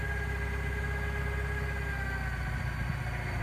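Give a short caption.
Forklift engine running at idle.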